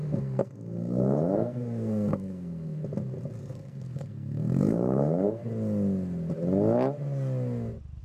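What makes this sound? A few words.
car exhaust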